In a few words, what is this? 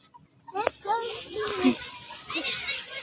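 children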